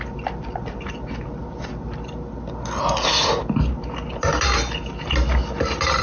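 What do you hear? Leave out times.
Close-miked eating of instant ramen with dumplings: wet chewing and small clicks of a spoon and chopsticks against plastic and metal bowls, with a few bursts of slurping.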